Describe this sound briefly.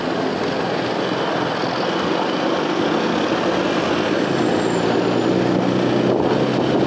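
Motorcycle riding noise: a steady rush of wind and road noise over the Honda CG 125's single-cylinder engine running at cruising speed.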